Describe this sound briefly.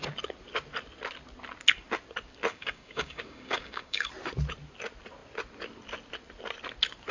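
Close-miked chewing and biting of napa cabbage leaf wrapped around boiled pork.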